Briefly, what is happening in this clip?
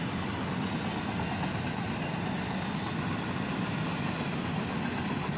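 CSX intermodal freight train's cars rolling past, a steady loud rumble and clatter of wheels over the rails with no let-up.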